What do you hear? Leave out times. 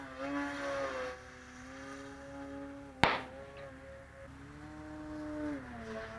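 Electric motor and propeller of a 55-inch Skywing Edge RC 3D aerobatic plane whining overhead, the pitch rising and falling with bursts of throttle.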